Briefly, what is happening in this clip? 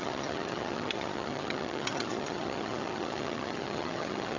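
Steady airliner cabin noise in flight, with a few light clinks of a metal spoon against a ceramic bowl, scattered through it.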